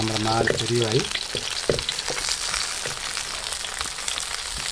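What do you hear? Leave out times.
Banana-leaf parcels of masala-coated fish and chicken sizzling in hot coconut oil in a pan.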